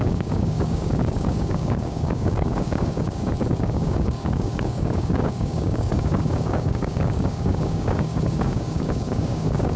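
Wind buffeting the microphone at speed over the steady running of a towing motorboat's engine and the rush of its wake.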